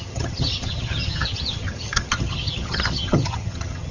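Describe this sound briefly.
Small birds chirping in the background, with scattered light clicks and low thumps.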